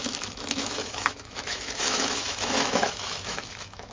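Clear cellophane wrapper crinkling and rustling in uneven fits as a rolled diamond painting canvas is worked out of it. It is loudest about two to three seconds in.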